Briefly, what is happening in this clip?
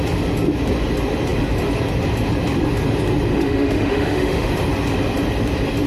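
Passenger train running along the track, heard from inside the coach: a steady, loud rumble of wheels and carriage with a low hum running through it.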